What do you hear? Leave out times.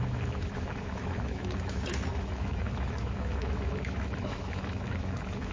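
Pot of coconut-milk stew (sayur lodeh with beef scraps) bubbling steadily at a boil, with a few faint clicks along the way.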